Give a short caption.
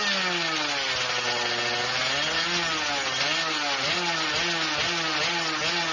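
Two-stroke road-race underbone motorcycle engines (116cc Suzuki FIZ R builds) revved repeatedly, the pitch rising and falling with each throttle blip. It starts as quick short blips.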